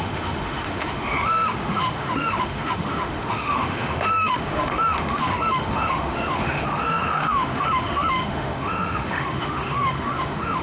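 A flock of birds calling continuously in short, overlapping rising-and-falling notes, with a few sharp clicks among them.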